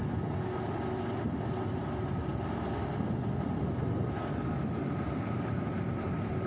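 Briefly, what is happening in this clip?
Wheat thresher driven by a Massey Ferguson 260 tractor, running steadily: a diesel engine drone mixed with the whirr of the thresher's belts and drum.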